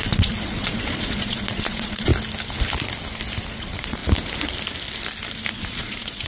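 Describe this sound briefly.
Irregular crunches and crackles of slow footsteps over dry ground cover, over a steady high hiss.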